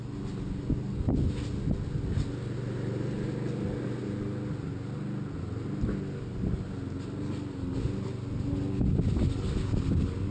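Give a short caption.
A motor hums steadily.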